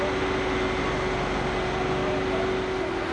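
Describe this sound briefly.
Heavy vehicle engines running steadily with a droning hum.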